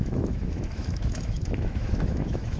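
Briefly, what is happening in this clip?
Wind buffeting a helmet-mounted camera's microphone during a downhill mountain-bike ride, over the rumble of tyres rolling on a dirt trail. The Surly Instigator hardtail rattles and clicks over the bumps.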